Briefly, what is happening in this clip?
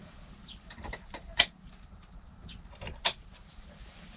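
Scattered sharp clicks and taps from gloved hands handling small objects, irregularly spaced.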